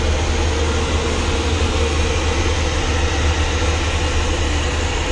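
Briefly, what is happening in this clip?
Steady cabin noise inside a Boeing 737-800 in cruise: a constant low rumble from the engines and airflow under an even hiss.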